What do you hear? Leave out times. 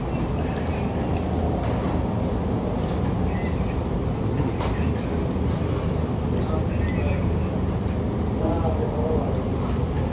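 Steady low hum of background room noise.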